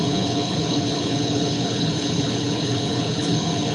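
Propane-oxygen glassworking torch burning with a steady hiss, a faint steady hum underneath.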